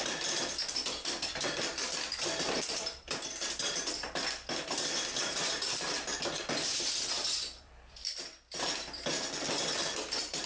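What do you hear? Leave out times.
Metal bottle caps clattering and clinking as they are fed in batches down a copper pipe into a glass-fronted shadow box, landing on the growing pile of caps at the bottom. The rattle runs almost without a break, with a few short lulls between batches.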